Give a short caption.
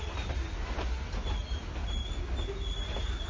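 CSX freight train rolling past.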